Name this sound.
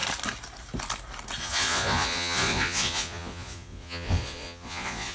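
card pack wrapper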